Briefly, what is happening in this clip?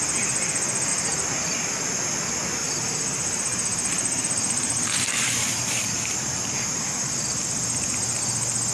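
A steady, high-pitched chorus of insects trilling continuously.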